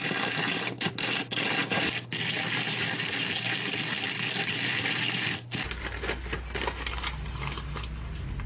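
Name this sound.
coffee grinder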